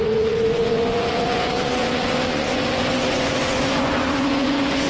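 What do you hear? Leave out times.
Motorcycle engine running steadily at highway cruising speed, with wind rushing over the microphone.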